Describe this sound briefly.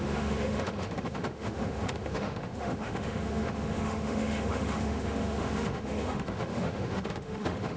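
Car engine heard from inside the cabin while driving, its pitch climbing as it accelerates and falling back at gear changes.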